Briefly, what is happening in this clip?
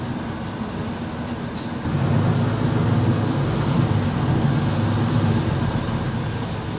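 Mercedes-Benz Citaro bus heard from inside the passenger saloon while under way.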